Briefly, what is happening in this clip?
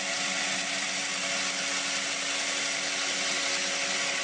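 Hydraulic diamond chainsaw cutting into a stone block: a loud, steady grinding with a constant-pitched whine underneath.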